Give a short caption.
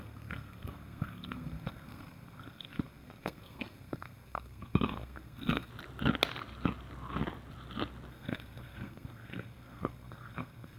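A person biting and chewing lumps of white khadi clay, which is described as very crunchy.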